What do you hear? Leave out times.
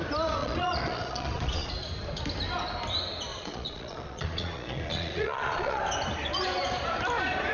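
Basketball being dribbled and bounced on a hardwood gym floor in a large hall, with repeated sharp bounces, over spectators' voices and calls from the stands.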